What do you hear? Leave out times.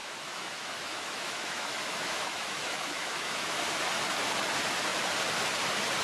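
Small waterfall cascading over rock ledges: a steady rushing and splashing of water.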